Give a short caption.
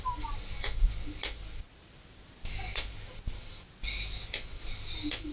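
Sharp metallic clicks and small clinks of pliers working the metal nozzle of a hot air rework gun, the nozzle loose on the handpiece with its retaining screw missing. The clicks are spaced irregularly, about five louder ones.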